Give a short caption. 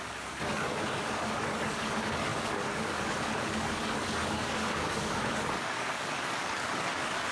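Heavy rain pouring down in a dense, steady wash of noise that steps abruptly louder or quieter several times.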